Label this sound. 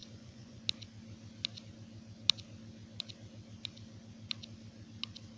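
screen taps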